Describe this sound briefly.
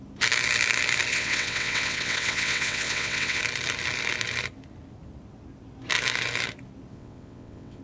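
Wire-feed welder arc crackling in three runs.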